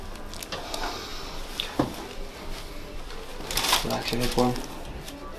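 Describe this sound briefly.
Soft handling noise as hands shift over the patient: rustling of clothing and the treatment table's paper headrest cover.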